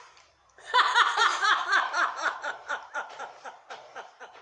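Laughter: a long run of quick, high-pitched laughs that starts about a second in and tapers off toward the end.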